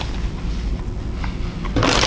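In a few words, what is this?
plastic wrapper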